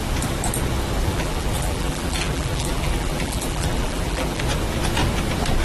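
Computer keyboard keys and mouse buttons clicking, a few scattered clicks at a time, while a file name is typed in.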